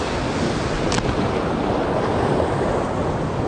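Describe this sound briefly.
Ocean surf washing against the rocks, swelling and easing a few times, with wind buffeting the microphone.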